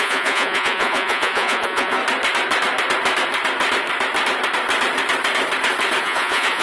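Ankle rattles on dancers' legs shaking as they stamp: a loud, dense rattle pulsing in a quick, even beat.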